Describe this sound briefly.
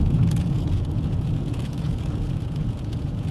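Dacia Duster 1.3 TCe 4x4 driving on the road: steady tyre and wind noise with gusty low rumbles that swell and fade, plus scattered light ticks.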